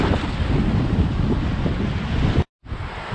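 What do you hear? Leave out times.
Wind buffeting the microphone over surf breaking on the beach, gusting up and down.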